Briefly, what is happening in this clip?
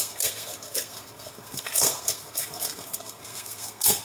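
A large kitchen knife chopping through a whole raw chicken on a wooden cutting board: a series of sharp, irregular knocks and cracks as the blade splits the carcass and strikes the board.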